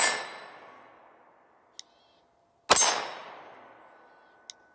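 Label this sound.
pistol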